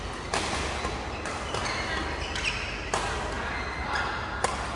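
Badminton rackets striking a shuttlecock in a doubles rally: several sharp hits about a second apart, each ringing briefly in a large echoing hall.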